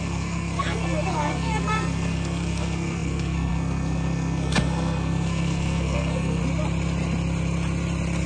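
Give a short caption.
Steady low drone of a small engine running.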